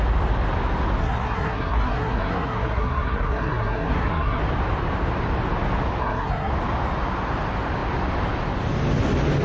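Airbus A330-300's turbofan jet engines at taxi power, a steady rushing noise. Near the end it grows louder and a single engine whine comes in, slowly rising in pitch.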